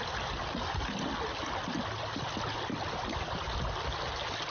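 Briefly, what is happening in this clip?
Rushing stream water running steadily over rocks.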